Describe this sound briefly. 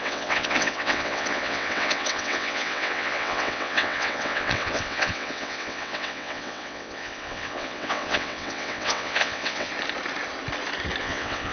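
Mountain bike rolling over a gravel and sand trail: tyres crunching and the bike rattling with many small clicks and knocks.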